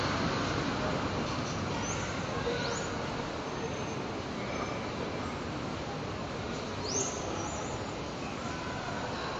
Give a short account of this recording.
APS PARA CAPTAÇÃO E EDIÇÃO DE AUDIO. PODEMOS ESCUTAR ARVORES, VENTOS, CARROS, PASSAROS E AVIÕES.